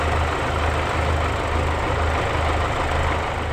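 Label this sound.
tractor engine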